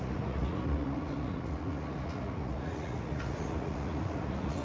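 MTR M-Train electric multiple unit running in the tunnel, heard from inside the car as a loud, steady rumble of wheels and running gear. A steady hum comes in about a second in and lasts nearly two seconds.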